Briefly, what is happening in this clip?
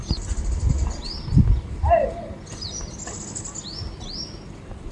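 Small birds chirping several times: quick high twittering runs, each ending in a few short downward-sweeping notes. A few faint low bumps come underneath.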